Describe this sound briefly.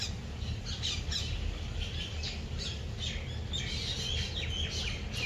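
Small birds chirping and calling over and over: short high calls, several falling in pitch, over a steady low background rumble.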